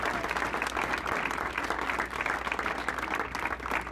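A room full of people applauding, many hands clapping densely and steadily.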